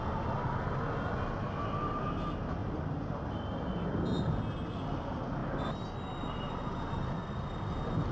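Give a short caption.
City road traffic heard from a moving vehicle: steady road and tyre noise over a low engine hum.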